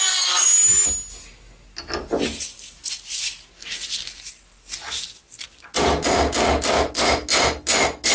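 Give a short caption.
Hand-held rotary tool with a burr grinding down the rusted pivot rivet of a gardening tool.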